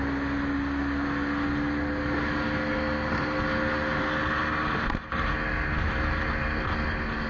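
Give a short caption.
Boat outboard motor running at speed.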